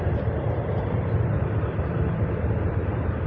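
Steady low rumbling background noise, even throughout, with a few faint clicks right at the start.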